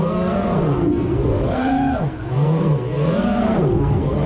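FPV racing quadcopter's four brushless motors (Hurricane 2207 2500kv) and Gemfan Flash propellers whining in flight. The pitch holds steady at first, then falls and rises several times as the throttle is cut and pushed through yaw turns, with a brief drop in loudness a little over two seconds in.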